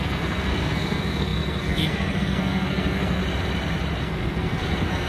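Diesel engines of heavy road-paving machinery running steadily at work, a loud, even, low drone.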